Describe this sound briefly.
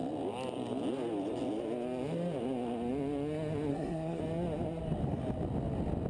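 Yamaha motocross bike's engine racing on a dirt track, its pitch rising and falling over and over as the throttle is opened and closed.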